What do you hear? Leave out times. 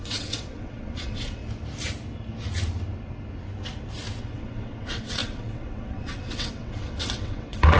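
Kitchen knife slitting and scraping the skin of unripe green plantains and the thick peel being pulled off by hand: a run of short, irregular scraping and tearing sounds.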